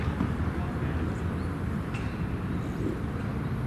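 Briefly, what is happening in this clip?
Street ambience: a steady low traffic rumble with faint voices and a few light clicks.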